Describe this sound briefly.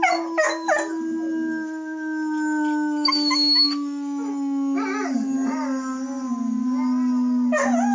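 German Shepherd–Husky mix puppy howling: repeated wavering howls that rise and fall in pitch, broken by short yips and brief pauses.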